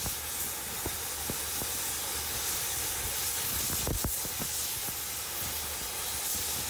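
Oxy-fuel cutting torch hissing steadily as its oxygen jet cuts through thick steel plate, with a few short, sharp pops along the way.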